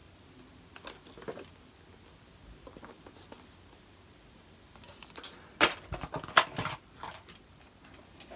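Hands handling a plastic VHS cassette case: scattered light rustles and clicks, then a cluster of louder sharp clicks and knocks about five and a half to seven seconds in.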